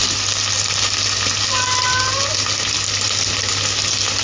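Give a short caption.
Bacon sizzling as it fries in a pan, a steady high hiss.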